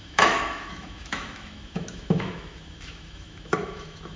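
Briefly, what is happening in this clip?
A string of about seven irregular knocks and taps on hard surfaces, each with a short echo.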